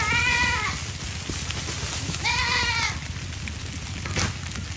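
Young goat giving distress bleats while a Komodo dragon chases it: two long, wavering bleats, one at the start and one about two and a half seconds in. A sharp click comes near the end.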